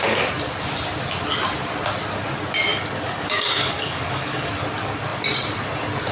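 A few scattered clinks of metal spoons against ceramic soup bowls, one with a short ring, over a quiet background.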